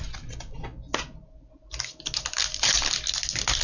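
Trading cards being flipped through by hand, a few soft clicks, then from about halfway a foil trading-card pack being torn open and crinkled, growing louder near the end.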